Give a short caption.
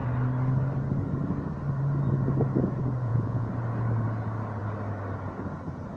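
Cars passing on the road with engine and tyre noise.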